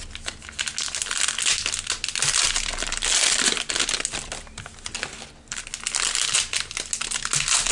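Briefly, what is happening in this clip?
Cellophane wrappers of Panini Prizm basketball cello packs being torn open and crinkled by hand, in irregular bursts of rustling.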